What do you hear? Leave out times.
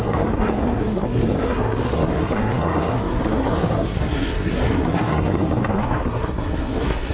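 Steady, loud running noise of a moving freight train heard from aboard an intermodal well car: wheels on the rails and the car rattling along.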